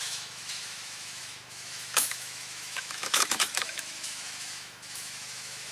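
Rustling, then one sharp click a little past one and a half seconds in, followed by a quick run of clicks and rattles, as an airsoft bolt-action sniper rifle is handled and brought up to the scope. A faint steady low hum lies underneath.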